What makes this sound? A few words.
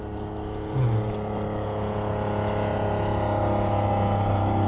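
airplane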